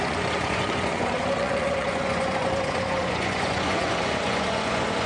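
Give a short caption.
Engine of an old tour boat running steadily under way.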